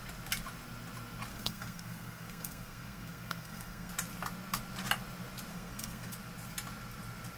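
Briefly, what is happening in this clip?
Hands working a small cable connector loose and handling the monitor's plastic and metal internals: scattered, irregular small clicks and light rattles.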